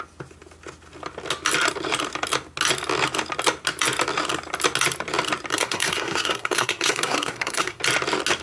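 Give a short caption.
Lovely Lamb hand-cranked toy sewing machine: after a few scattered clicks and faint fabric rustles.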